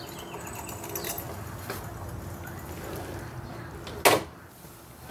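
A single loud clunk about four seconds in, over a faint steady hum: the Victory Empulse TT electric motorcycle's chain drivetrain taking up its slack, the backlash clunk it is known for on take-off.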